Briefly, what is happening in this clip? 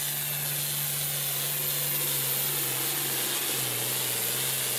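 International Harvester farm-class pulling tractor's diesel engine running flat out under load as it drags a weight-transfer sled, with a high whine over the engine.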